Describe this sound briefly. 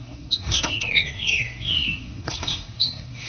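Female green-winged saltator (trinca-ferro) calling.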